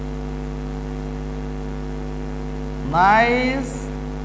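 Steady electrical mains hum with several overtones, running evenly under the recording. A single short spoken word cuts in about three seconds in.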